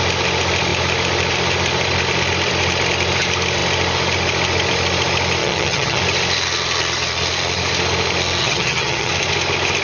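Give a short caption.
Kubota L275 diesel tractor running under load on the PTO, driving a homemade stump grinder whose cutting wheel, turned through a welded BMW differential, grinds into a tree stump with a steady, rough hiss of chips over the engine hum.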